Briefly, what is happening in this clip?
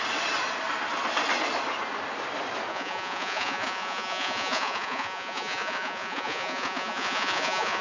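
Double-stack intermodal freight train rolling past: a steady, even noise of the container well cars' wheels on the rails, with scattered clicks as the wheels cross rail joints.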